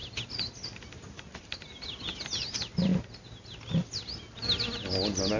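Small birds chirping in quick, high, repeated notes, faint and steady through the bush, with two short low thumps about two and a half and three and a half seconds in.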